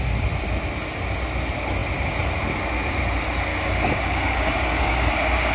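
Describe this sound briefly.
A train moving through a station, its running rumble on the rails growing gradually louder, with short high-pitched wheel squeals.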